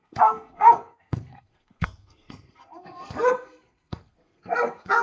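A dog barking in short barks: two about half a second apart soon after the start, one in the middle and two more near the end. A few sharp knocks fall in between.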